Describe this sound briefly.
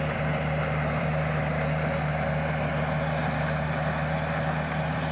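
Gafner Duo manure spreader running steadily as it works across a slope flinging manure, with a steady engine hum under the noise of the machine.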